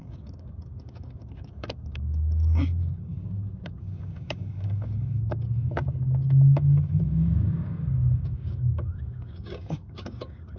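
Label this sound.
handling noise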